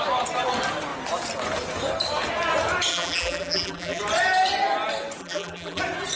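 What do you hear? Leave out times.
Basketball game play in a gym: a ball bouncing on the hardwood court, short high sneaker squeaks, and players' and spectators' voices, all echoing in the hall.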